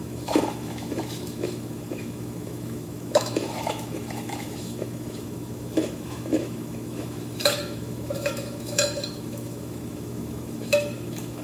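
Handling of a metal tin of Blue Diamond almonds: a dozen or so scattered clicks, taps and light clinks, a few with a brief metallic ring, over a steady low hum.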